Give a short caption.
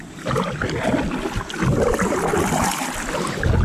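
Kayak paddle strokes.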